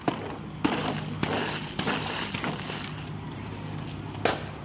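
Leafy plant stalks rustling, with about five sharp cracks as a clump of Calathea lutea stalks is handled and pulled apart. A steady low hum runs underneath.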